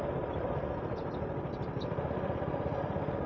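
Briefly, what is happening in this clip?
A motor vehicle engine running steadily, with no change in pitch or loudness.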